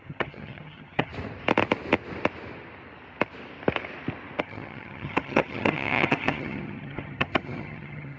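Aerial firework shells bursting in the distance, about twenty sharp bangs at irregular spacing with crackling between them. There is a denser spell of crackle around five and a half to six and a half seconds in.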